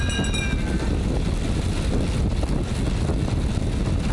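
Steady low rumble of wind buffeting a bike-mounted microphone and track-bike tyres rolling fast on wooden velodrome boards, with a thin high whine that fades out about a second in.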